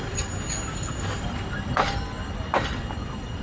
AC 26 - AK 68, Bogotá, Colombia - Tren de la Sabana
Ambiente del paso del tren de la sabana. Grabadora Tascam DR-40 Stereo X\Y por Jose Luis Mantilla Gómez.
3 September 2018, 18:00